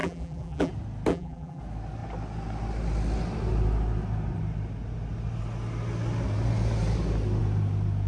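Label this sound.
vehicle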